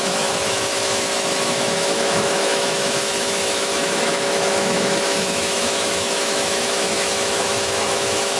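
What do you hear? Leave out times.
Pressure washer running: a steady motor tone under the hiss of its water jet as it rinses foam off a car panel.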